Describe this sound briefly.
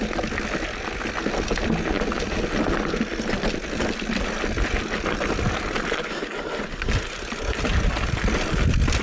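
Mountain bike riding down a rocky dirt trail: tyres crunching over dirt and loose stones, with a constant run of small knocks and rattles from the bike and an uneven low rumble underneath.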